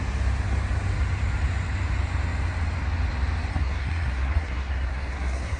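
Wind buffeting the microphone: a steady, unpitched low rumble that flickers constantly, with a broad hiss above it.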